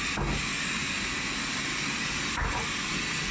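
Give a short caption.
Robot vacuum running with a steady whirring hiss.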